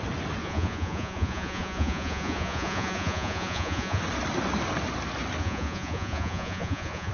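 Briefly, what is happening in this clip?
Small sea waves washing and lapping over the rocks and pebbles of a rocky shoreline as a steady rush of water, over a low rumble of wind on the microphone.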